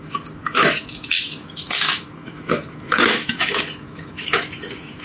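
A small cardboard processor retail box being slit open with a utility knife and unpacked: about six short scraping and rustling sounds as the blade, flaps and cardboard insert rub against the carton.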